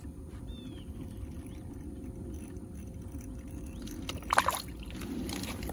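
A faint steady low rumble, with a short sharp click about four seconds in and a few lighter clicks near the end as the small spinning reel and line of an ice-fishing rod are handled.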